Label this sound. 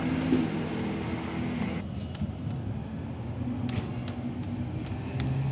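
vehicle engine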